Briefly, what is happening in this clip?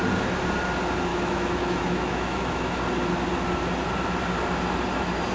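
Heuliez GX 137 city bus standing with its engine idling: a steady hum with a faint high whine over it.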